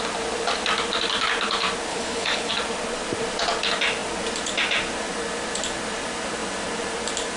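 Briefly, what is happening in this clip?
Typing on a computer keyboard.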